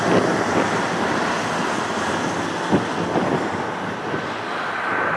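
Boeing 737 airliner on final approach with its gear down, its jet engines a steady rushing noise, with gusts of wind buffeting the microphone. A faint high whine comes in near the end.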